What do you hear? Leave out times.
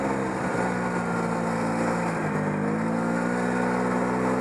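Yamaha Bravo BR250 snowmobile's two-stroke engine running at a steady trail speed, heard from on board.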